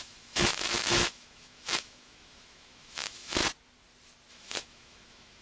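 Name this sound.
radio static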